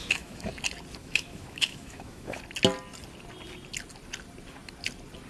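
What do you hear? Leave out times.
Close-up chewing and mouth sounds of a person eating rice and sautéed greens with his hand.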